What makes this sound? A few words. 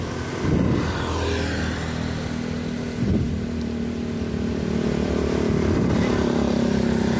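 road traffic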